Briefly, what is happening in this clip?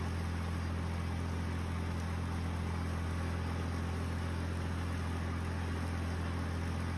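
Tractor engine running steadily with a deep, even drone at constant speed, driving a mower that cuts down strawberry plants.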